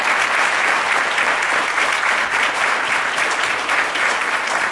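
A large audience applauding steadily: a dense, even clatter of many hands clapping.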